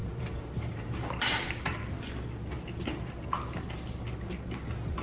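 Close-miked eating sounds: soft mouth smacks and small clicks, with one sharp click about one and a half seconds in and a lighter clink of a metal spoon against the bowl of grits a couple of seconds later. A steady low hum lies underneath.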